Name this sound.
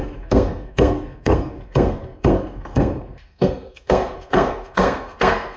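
hammer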